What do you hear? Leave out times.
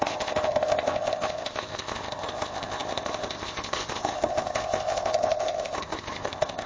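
Battery-operated toy transport truck set going by a button on its cab.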